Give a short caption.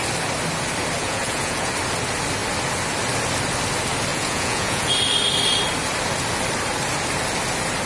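Heavy rain pouring steadily onto a wet, flooded street, an even unbroken hiss.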